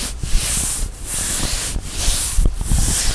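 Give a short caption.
Rubbing and scraping of skin and fingers against a lavalier microphone held to a bare belly, in many short repeated strokes, with a few stomach gurgles underneath.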